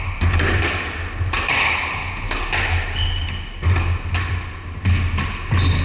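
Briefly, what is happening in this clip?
Squash rally.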